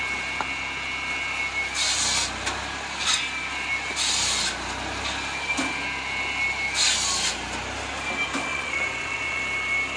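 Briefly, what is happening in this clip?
Hartnett 13 HP petrol log saw running steadily, its 700 mm circular blade giving a high whine. The blade cuts through logs several times, each cut a short, loud burst of noise, with the whine dipping under load.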